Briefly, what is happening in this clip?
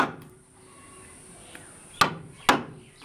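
Hammer striking a steel chisel into a wooden door frame, chiselling out a recess.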